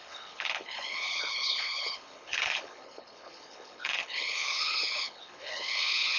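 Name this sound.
bird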